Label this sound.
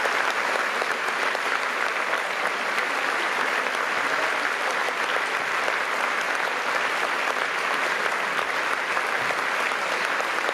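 applause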